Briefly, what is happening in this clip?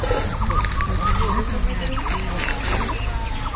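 Outdoor ambience of birds chirping and trilling in short calls over a low steady rumble, with a few sharp clicks.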